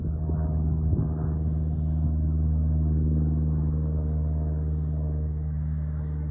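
A steady low engine drone with a constant pitch, swelling slightly about three seconds in and then easing off.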